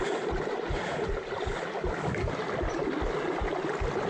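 Flowing river water rushing and gurgling close by, with frequent soft low thuds mixed in.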